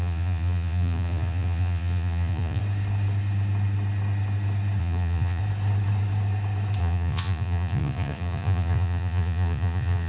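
Myford lathe running steadily with a low hum, spinning a Unimat SL way bar for lapping. A single brief tick about seven seconds in.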